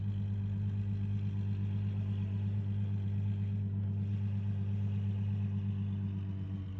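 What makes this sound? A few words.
car engine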